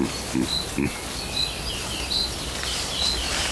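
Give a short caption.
Wild animal calls.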